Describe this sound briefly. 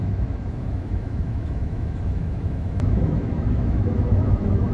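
Steady rushing rumble and hiss of spray painting: compressed air through a paint spray gun together with the paint booth's airflow.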